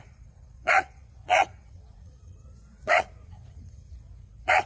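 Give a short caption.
A dog barking at a turtle, short sharp barks in clusters of up to seven with pauses between, some two dozen barks in all.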